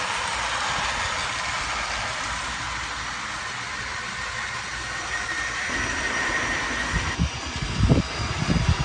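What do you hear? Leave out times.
Toy Eggliner model trains running on their track, a steady whir and rattle of small motors and wheels.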